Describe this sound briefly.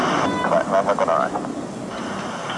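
Steady rushing noise of a jet airliner climbing away after takeoff, with wind on the microphone.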